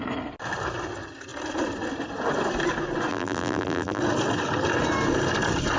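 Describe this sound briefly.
Hard plastic wheels of a child's ride-on toy car rolling over rough concrete.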